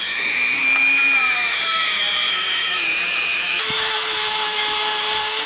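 Dremel rotary tool with a small carbon-steel wire brush whining at high speed as it scrubs grime out of an engine valve cover. It winds up at the start and its pitch shifts about three and a half seconds in.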